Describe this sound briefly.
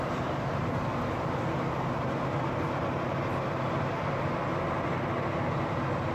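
Steady running noise of a Montréal Metro Azur rubber-tyred metro car in motion, heard from inside the car, with a constant low hum under it.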